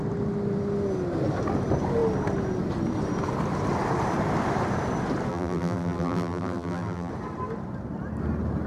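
Steady waterfront noise of wind and water, with a distant engine rumble under it.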